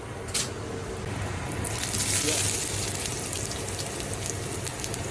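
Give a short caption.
Julienned ginger dropped into hot oil in a wok.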